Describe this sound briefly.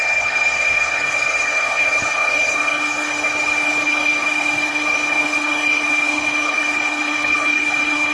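CNC gantry router's high-speed spindle running with a steady high whine while a small end mill cuts an aluminium plate, a continuous rough cutting hiss under it.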